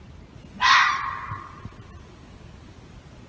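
A single hoarse, raspy scream from an unseen wild animal. It starts suddenly about half a second in and trails off over about a second.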